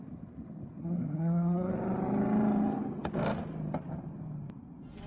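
Ford Mustang Bullitt's 5.0-litre V8 accelerating away, its note rising in pitch and getting louder over a couple of seconds. A few sharp cracks come about three seconds in, and then the sound fades as the car pulls off.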